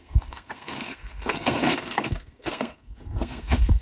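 Packaging crinkling and rustling in irregular handfuls as a packet is unwrapped by hand, with a soft thump about half a second in.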